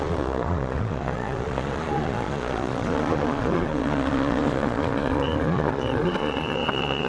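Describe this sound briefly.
Racing personal watercraft (jet skis) running at speed out on the water. Their engines make a steady drone, mixed with waves and wind noise on the microphone.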